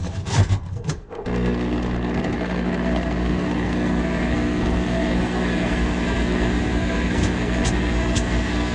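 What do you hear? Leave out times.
Handheld electric drum drain auger: a few knocks.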